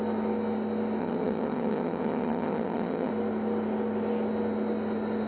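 Friction stir welding machine running: the spindle and rotating tool give a steady hum with a constant high whine as the tool travels through an aluminium plate.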